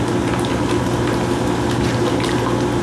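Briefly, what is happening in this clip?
A flour roux thinned with chicken broth bubbling and sizzling in a hot pan, with many small pops and clicks, over a steady low hum.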